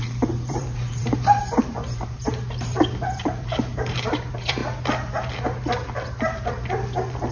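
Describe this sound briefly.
Newborn XL American Bully puppy suckling from a baby bottle: rapid wet smacking and clicking at the nipple, with occasional puppy whimpers.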